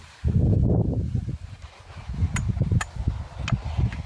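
Wind buffeting the microphone in gusts, a low rumble that comes and goes. A few sharp clicks fall in the second half.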